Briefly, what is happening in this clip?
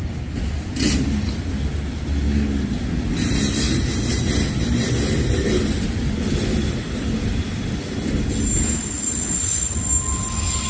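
Freight train of autorack cars rolling past, a steady low rumble of steel wheels on the rails. High-pitched metal squeals come and go over it.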